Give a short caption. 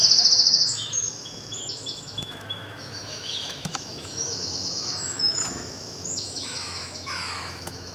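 Spring woodland chorus of songbirds singing, many birds overlapping in high, fast trilled and whistled phrases that repeat without a break.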